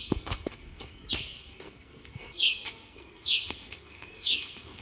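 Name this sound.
bird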